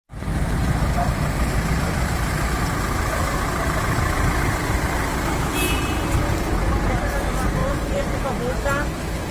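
An ambulance's engine idling close by, a steady low rumble with street traffic noise, and people talking from about six and a half seconds in.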